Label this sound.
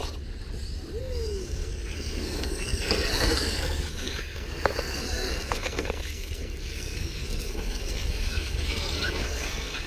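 RC car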